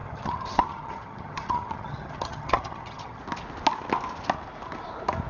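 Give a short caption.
Rubber handball (big blue ball) slapped by hand and smacking off a concrete wall and court in a fast rally.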